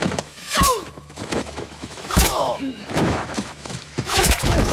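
A man crying out and groaning without words while being forced down and held on the ground, with scuffling and several heavy thuds of bodies hitting the forest floor.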